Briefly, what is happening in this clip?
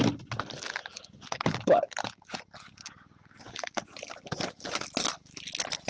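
Shrink-wrapped trading-card hobby boxes being handled: plastic cellophane wrap crinkling and crackling in irregular bursts as the boxes are moved and the wrap is worked.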